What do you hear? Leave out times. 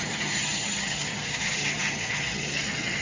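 A small engine running steadily with a low hum, under a steady hiss.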